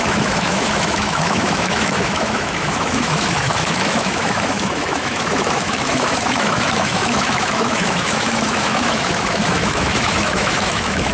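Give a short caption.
Steady rushing noise with an uneven low rumble underneath.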